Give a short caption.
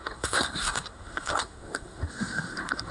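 Irregular sharp clicks and knocks.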